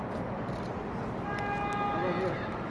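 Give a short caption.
City street noise with traffic and indistinct voices.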